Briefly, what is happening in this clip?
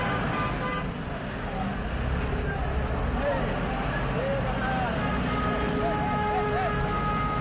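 City buses running close past in heavy traffic.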